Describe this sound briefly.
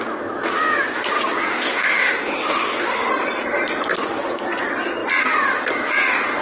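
Crows cawing again and again over steady outdoor background noise, with a few sharp clicks.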